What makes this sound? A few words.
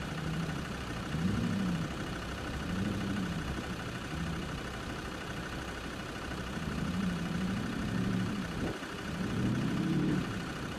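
SUV engine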